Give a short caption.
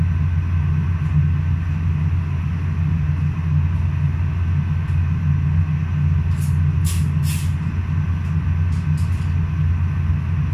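Steady low hum of kitchen cooking appliances.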